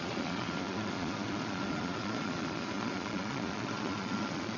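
Air conditioner running: a steady hum with a faint high whine that drops out near the end.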